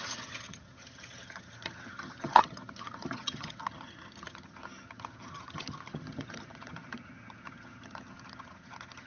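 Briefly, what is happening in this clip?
Crunching footsteps on gravel and small clicks and knocks from hands working at an outboard motor's cowl.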